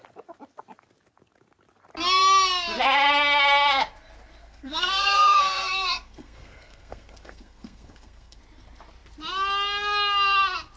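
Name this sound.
lamb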